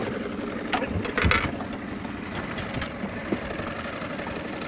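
Small outboard kicker motor running steadily at trolling speed, with a couple of brief louder noises about a second in.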